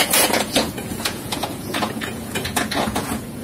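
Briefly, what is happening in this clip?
Squeegee with a Blue Max blade on a Fusion 8 extended handle drawn down wet window film on glass in overlapping strokes.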